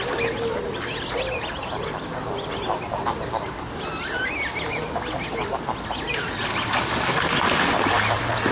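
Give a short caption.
Canada geese honking.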